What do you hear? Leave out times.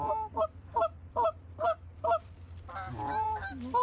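Canada goose honks and clucks.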